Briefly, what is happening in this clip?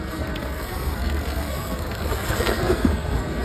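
Water splashing as a hooked wels catfish thrashes at the surface close to the bank during the fight.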